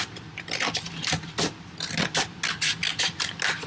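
Scissors snipping through a folded paper plate, a run of short irregular cuts that come faster in the second half.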